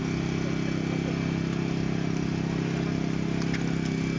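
A vehicle engine idling steadily, a constant low hum with a fast, even pulse.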